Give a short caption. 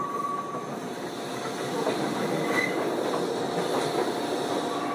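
Train running on the rails, heard from inside the carriage: a steady rush of noise over a low rumble.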